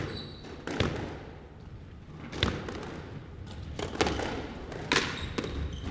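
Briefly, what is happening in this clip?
Squash rally: sharp racquet strikes and the ball smacking the court walls at irregular intervals, with players' footfalls and short shoe squeaks on the wooden floor.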